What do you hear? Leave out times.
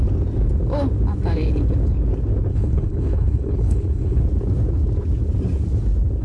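Car interior noise while driving: a loud, steady low rumble of engine and tyres on the road.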